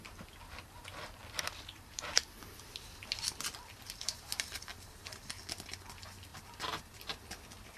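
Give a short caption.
Cats licking and chewing at silvervine on a cardboard scratcher: scattered small clicks and crackles, coming in two clusters.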